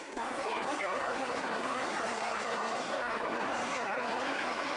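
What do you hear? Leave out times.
Rally car engine running hard at high revs.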